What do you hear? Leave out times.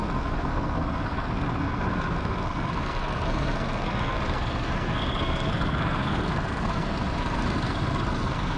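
Steady road and traffic noise heard from a motorbike riding through city traffic.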